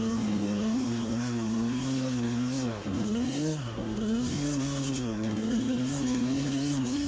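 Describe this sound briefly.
Dirt bike engine revving up and down continuously while riding, its pitch rising and falling again and again with the throttle.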